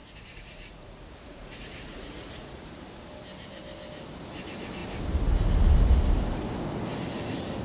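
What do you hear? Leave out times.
Sound-design effects laid over FPV drone footage: a steady high-pitched insect-like hum throughout.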